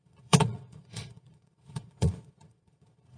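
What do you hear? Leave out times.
Wood fire catching in a bucket stove.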